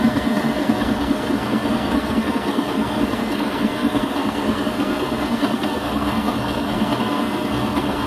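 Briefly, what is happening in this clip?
KitchenAid stand mixer's motor running steadily with its wire whisk beating egg whites as hot sugar syrup is poured in, the whipping stage of an Italian meringue.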